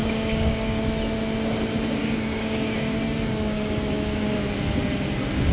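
Distant paramotor engine droning steadily overhead, its pitch sagging slightly about three and a half seconds in, with low wind rumble on the microphone.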